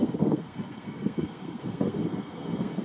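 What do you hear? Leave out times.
A class 425 electric multiple unit pulling out of the station and approaching.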